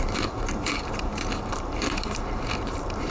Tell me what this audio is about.
Sound effects > Human sounds and actions
FOODEat-Blue Snowball Microphone Cheetos Popcorn Nicholas Judy TDC
Someone eating cheetos popcorn.